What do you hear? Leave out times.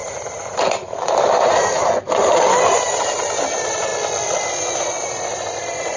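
Plastic toy truck being handled and pushed across a hard surface.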